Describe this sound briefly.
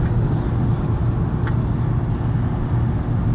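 Steady low machine hum with a faint higher tone, and a few faint clicks as a wire terminal on an air conditioner capacitor is worked tighter by hand.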